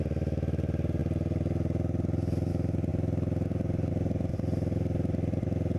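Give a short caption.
Kawasaki Ninja 650R's parallel-twin engine running at a steady, light cruise, heard from the rider's seat.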